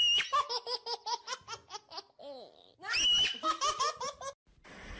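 High-pitched laughter: a short squeal, then rapid repeated bursts, in two bouts.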